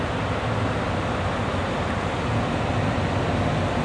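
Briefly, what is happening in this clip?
Steady low hum and rumble from a passenger train standing at a station with its onboard machinery running.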